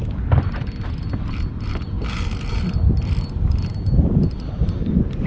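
Spinning reel being cranked to bring in a hooked fish, its gears and drag giving many small, irregular mechanical clicks over a steady low rumble.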